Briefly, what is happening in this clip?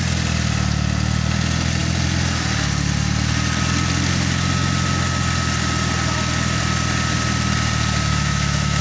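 Land Rover engines running at a low, uneven idle, their note rising and falling a little as the stuck vehicle is recovered on a line.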